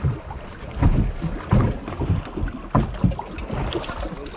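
Wind gusting over the microphone in irregular low rumbles, with water slapping and lapping against the hull of a small anchored boat.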